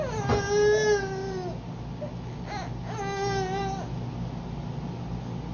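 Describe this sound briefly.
Teething baby fussing: short squeaks.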